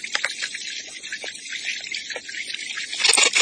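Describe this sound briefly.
Hand work on wood: scattered sharp knocks and taps.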